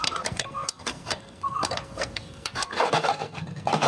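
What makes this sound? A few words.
liquid pouring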